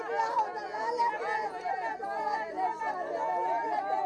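A group of women mourners keening together, many voices overlapping in a continuous wailing lament with cries of 'wey bela'.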